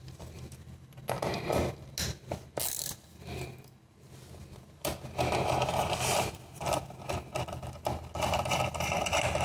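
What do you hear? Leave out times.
Metal parts and hand tools clicking and knocking against the aluminium valve body of a ZF 6HP28 automatic transmission as it is taken apart, in a string of sharp separate clinks.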